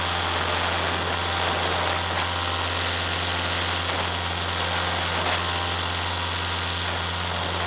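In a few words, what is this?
paramotor engine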